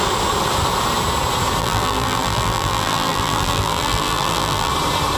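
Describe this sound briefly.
Homemade gas-fired jet-engine combustion chamber burning steadily, its air blown in by an electric-motor propeller.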